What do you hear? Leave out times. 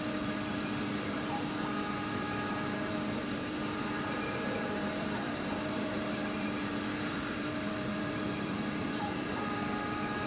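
Small 5-axis CNC router running as it carves a bust, its spindle giving a steady whine with several constant tones.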